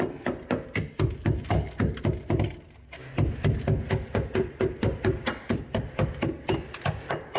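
Small hammer tapping rapidly on a rusted car body panel, about four strikes a second, with a short pause about three seconds in. The panel is being sounded out for rot: the steel is rusted through, with holes already in it.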